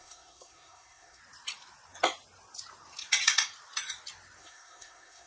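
Close-miked eating of fried chicken: a few scattered mouth clicks and smacks, with a short run of crunchy bites about three and a half seconds in.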